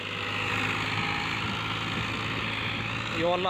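Farmtrac Champion tractor's diesel engine running steadily under load as it drags a rear levelling blade through soil.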